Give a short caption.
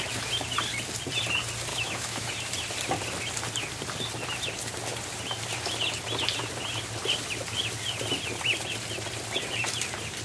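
A flock of ducklings peeping continuously, many short high peeps overlapping, with scattered small ticks and knocks, over a steady low hum.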